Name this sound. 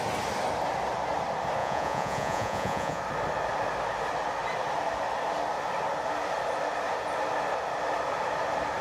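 freight train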